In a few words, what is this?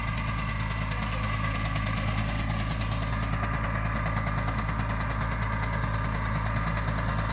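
tractor engine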